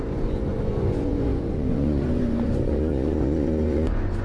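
Two-wheeler engine running on the move, its drone drifting slowly in pitch over a low wind rumble on the microphone; the engine tone cuts off suddenly about four seconds in.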